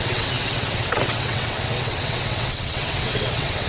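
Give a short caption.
Outdoor forest ambience: steady insect buzzing with a few short chirps, over a low rumble.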